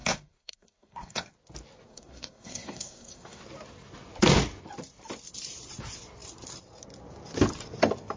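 Keys jangling and clicking in a front-door lock as it is locked, with a single heavy thud about halfway through. Near the end, two sharp clicks as a car door handle is pulled.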